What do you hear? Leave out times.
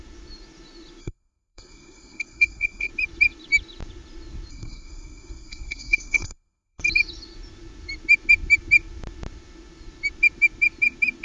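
Female osprey calling to her mate on the nest.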